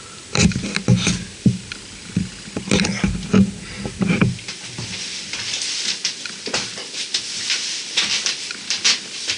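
Handling and movement noises close to the microphone: a few sharp knocks in the first half, then faint rustling.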